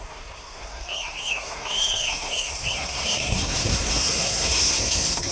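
An electric passenger train approaching on the line alongside, its hiss of wheels and rail growing louder from about one and a half seconds in, with wind buffeting the microphone. A run of six short, high, arching chirps sounds over it in the first half.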